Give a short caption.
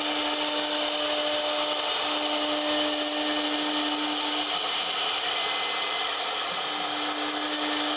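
CNC router spindle cutting grooves into an MDF board: a steady high whine over the hiss of the bit in the wood.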